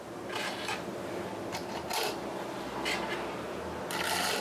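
Small steel coil springs from a CPU waterblock mounting kit being handled and slipped over the threaded mounting studs, giving a few light metallic clicks and rattles, with a sharp click a little over two seconds in and a longer rattle near the end.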